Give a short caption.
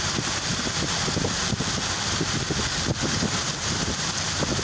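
Steady road noise from a moving vehicle driving on a wet road in rain.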